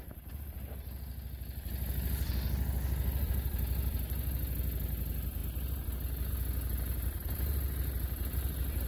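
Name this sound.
motorcycle engine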